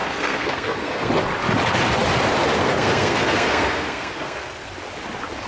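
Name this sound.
sea waves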